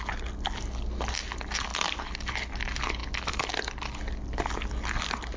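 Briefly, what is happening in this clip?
Siberian huskies chewing raw chicken drumsticks close to the microphone.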